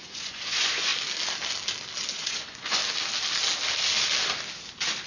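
Clear plastic clothing packaging crinkling as it is handled and opened by hand, in two long stretches of rustling and a short one near the end.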